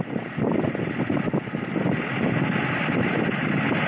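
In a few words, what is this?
tractor engine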